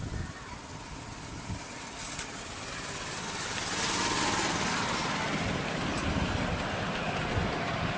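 Miniature railway train moving off, its wheels rumbling on the rails with wind buffeting the microphone. It grows louder about four seconds in as the train picks up speed.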